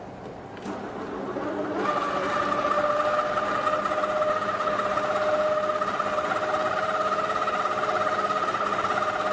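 CHEFTRONIC SM986 stand mixer running at low speed, beating egg whites into cake batter in a stainless steel bowl: a steady motor whine that comes up about a second in and winds down just before the end. A sharp click comes just after the start.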